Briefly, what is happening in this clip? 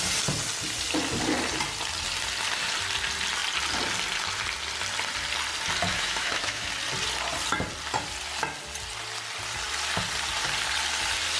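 Bone-in lamb ribs searing in hot oil in a frying pan: a steady sizzle, with a few short knocks of metal tongs and a fork against the pan as the meat is turned.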